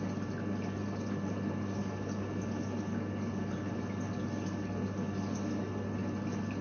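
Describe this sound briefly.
Steady low hum of a reef aquarium's pumps with the rush and trickle of circulating water, unchanging throughout.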